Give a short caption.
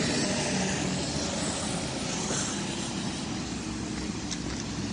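A lorry driving past on the road.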